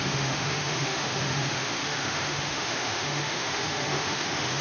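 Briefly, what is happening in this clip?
Heavy rain pouring steadily in a thunderstorm, with a low, uneven rumble of thunder underneath for most of the time.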